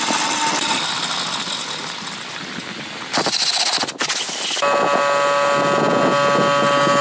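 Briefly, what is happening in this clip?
Wood lathe running while a hand-held gouge cuts the spinning wood, giving a steady hiss of cutting over a faint motor tone, broken by several sudden edits.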